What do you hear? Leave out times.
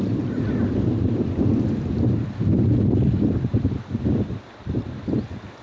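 Wind buffeting the microphone outdoors, rising and falling in gusts.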